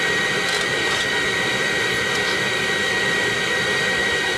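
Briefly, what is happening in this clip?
Bee vacuum running steadily, a loud rush of suction with a high steady whine, as its hose and PVC nozzle suck bees off exposed honeycomb.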